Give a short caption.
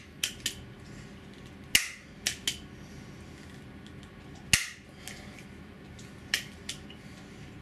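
Benjamin HB22 .22 multi-pump pellet pistol being pumped up.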